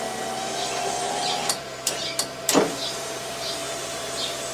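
Power window motor and regulator in the driver door of a 1986 Oldsmobile 98 running the glass down and back up, with the door panel off. It drones steadily, with a few clicks about one and a half seconds in and a loud clunk about two and a half seconds in as the glass stops. The regulator is being tested after a broken plastic window guide clip was replaced and greased.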